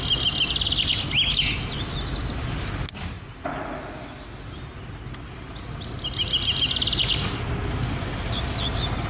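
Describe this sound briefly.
Class 14 diesel-hydraulic locomotive D9526 approaching slowly.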